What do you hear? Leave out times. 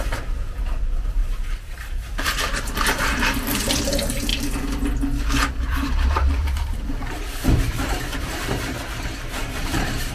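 Tap water running into a sink, with rubbing and scrubbing.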